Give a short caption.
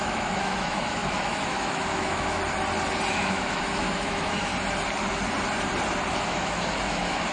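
Thermal paper-to-film laminating machine running: a steady mechanical hum and rumble with a few faint held tones.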